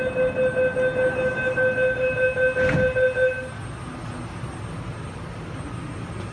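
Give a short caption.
MTR East Rail line R-Train running slowly as it pulls into a station platform, heard from inside the car.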